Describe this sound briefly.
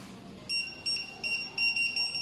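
E3P barcode scan engine's beeper giving short, high, steady beeps.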